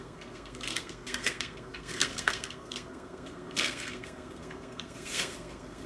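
Plastic meat packaging being handled and cut open with a knife: scattered short crinkles and rustles.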